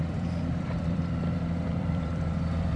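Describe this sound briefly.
Kubota combine harvester's diesel engine running steadily as the machine drives on its crawler tracks, a low even drone that grows slightly louder as it approaches.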